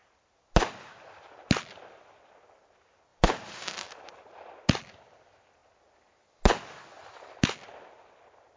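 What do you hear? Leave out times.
TNT Fireworks 'Ozone' firework firing shot after shot.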